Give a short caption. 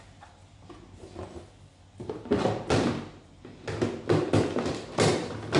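Plastic drawer unit being handled: hard plastic knocking, clicking and clattering in three bursts with pauses between, like drawers and panels being pushed and slotted together.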